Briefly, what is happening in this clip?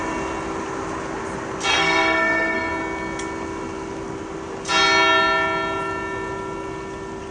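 Church tower bells striking.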